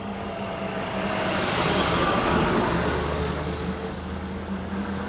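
A road vehicle driving past: it grows louder to a peak about two and a half seconds in and then fades, its engine note dropping in pitch as it goes by, over a steady low traffic hum.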